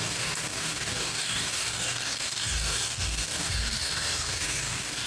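Marinated pork sizzling as it fries in a shallow layer of oil in a pan, a steady hiss, with three low thumps around the middle.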